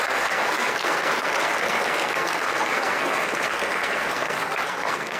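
Audience applauding, many hands clapping together, tapering off near the end.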